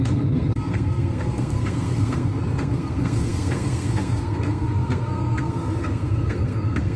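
HCALORY diesel air heater running, its fuel dosing pump clicking evenly nearly three times a second over the steady low hum of the heater.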